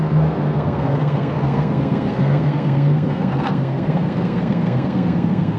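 Snowmobile engine running steadily while under way, with wind and track noise over it; the engine pitch eases down slightly near the start.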